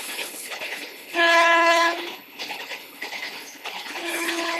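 Freight train of tank wagons rolling past, its wheels clattering over the rail joints. An electric locomotive horn gives a short, very loud blast about a second in and a longer blast that starts near the end.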